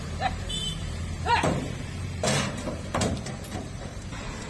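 Several sharp knocks and bangs, roughly a second apart, over a steady low hum, with two short rising-and-falling calls in the first two seconds.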